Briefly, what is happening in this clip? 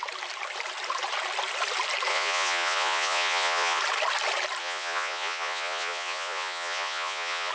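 Small tabletop fountain trickling: a thin stream of water pouring from the upper cement flower cup into the pool of the lower cup.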